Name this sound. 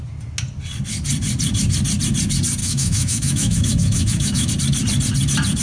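razor honing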